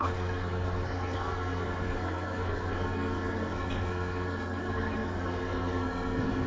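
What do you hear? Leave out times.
Steady electrical hum made of several held tones.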